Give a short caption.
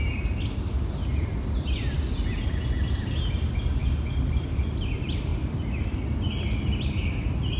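Woodland songbirds singing faintly, a continual overlapping stream of short chirps and trills from several birds, over a steady low background rumble.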